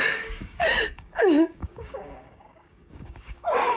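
A woman sobbing: gasping, catching breaths broken by short cries that fall in pitch, three in quick succession, a pause, then more near the end.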